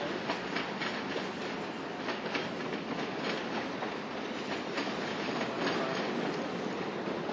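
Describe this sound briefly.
A long freight train rolling steadily past, its wheels clicking continuously over the rail.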